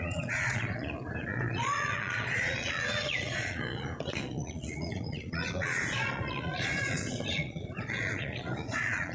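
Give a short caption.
Crows cawing, mixed with the chirping of other birds, with many short calls throughout.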